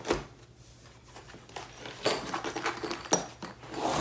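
Dalstrong Nomad waxed canvas knife roll being rolled up by hand: the stiff canvas rustles and scrapes, with a few sharp clicks and knocks, and a longer, louder rustle near the end as the roll and its strap are moved.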